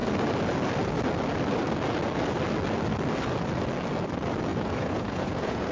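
Steady rushing noise with a low rumble, even and unbroken, with no pitch and no distinct events.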